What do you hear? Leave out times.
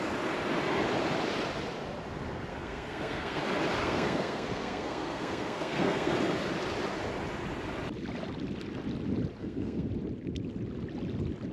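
Sea surf washing onto the shore, with wind buffeting the microphone.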